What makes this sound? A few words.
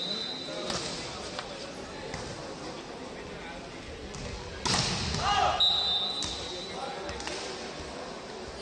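referee whistle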